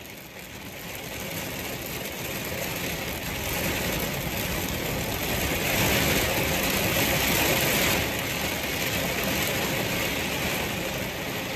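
Heavy rain pelting the van's window and body, heard from inside the van. It swells heavier about five and a half seconds in, then eases after a couple of seconds.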